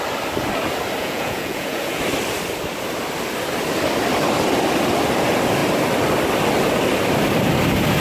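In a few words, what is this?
ocean surf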